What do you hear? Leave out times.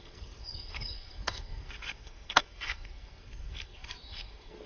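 Steel spoon clinking sharply against a steel plate several times while ghee is spread on a millet flatbread, with small birds chirping in the background.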